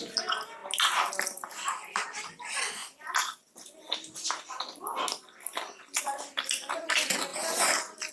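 Wet eating sounds: fingers squishing and mixing rice with potato-mince curry on a plate, and chewing of mouthfuls, in irregular short bursts and clicks.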